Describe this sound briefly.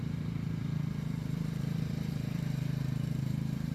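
Cub Cadet CC30H rear-engine riding mower running at a steady, unchanging pitch while it drives over the lawn picking up leaves into its rear bagger.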